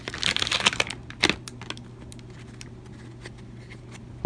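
Cellophane wrapper of a 1988 Topps football cello pack crinkling as it is pulled open, in several crackly bursts over the first second and a half. Then comes faint rustling as the stack of cards is handled, with a brief knock near the end.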